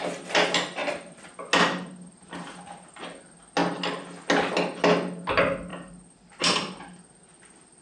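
Steel hand tools, an open-end wrench and a ratchet, clicking and clinking against a hydraulic hose fitting as it is held and snugged tight: irregular sharp metallic knocks, several a second, with a louder knock about two seconds in and another near the end.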